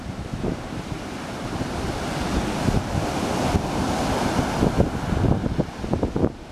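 Ocean surf breaking and washing up the beach, a steady hiss that swells about halfway through, with wind buffeting the microphone in low, irregular gusts.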